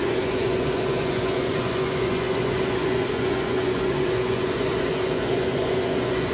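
A small electric motor running with a steady whirring hiss and one constant humming tone, starting abruptly right at the beginning.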